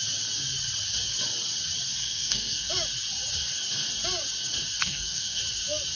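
Steady high drone of insects, with three short rising-and-falling calls about a second apart in the second half, and a faint click shortly after five seconds.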